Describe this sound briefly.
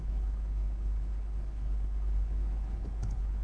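Computer keyboard keystrokes.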